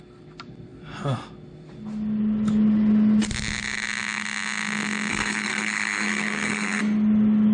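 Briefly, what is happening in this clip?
Welding arc crackling and hissing in three bursts as a nut is welded onto a stripped steel bolt.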